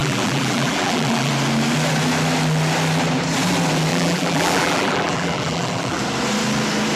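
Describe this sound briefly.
Grave Digger monster truck's supercharged V8 engine running loud as the truck drives around the dirt arena floor.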